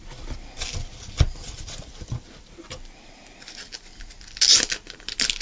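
Cardboard box and a sleeved trading card being handled: scattered soft rustles, scrapes and light knocks, with one brief, louder plastic rustle about four and a half seconds in.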